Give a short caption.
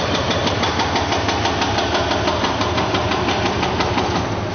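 Liebherr R954B HRD high-reach demolition excavator's diesel engine running with a steady pulsing beat while its hydraulic crusher works concrete.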